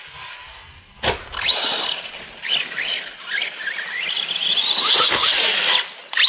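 Arrma Big Rock RC monster truck driving hard, its electric motor whining up and down in pitch in quick rises and falls as the throttle is worked. There is a sharp knock about a second in and another near the end.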